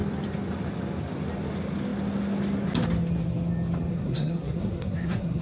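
Steady low mechanical hum of airport machinery heard from inside a jet bridge, its pitch dropping slightly about halfway through with a sharp click, followed by a few light clicks and knocks.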